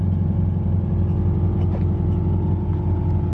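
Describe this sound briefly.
A 2013 Scion FR-S's flat-four boxer engine running steadily through its DC Sports aftermarket exhaust, a low-pitched drone that stays at an even pitch without revving.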